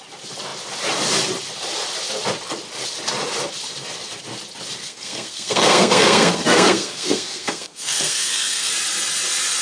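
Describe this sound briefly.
Foil-faced bubble insulation crinkling and rustling in irregular bursts as it is handled and pressed onto the bus's metal walls.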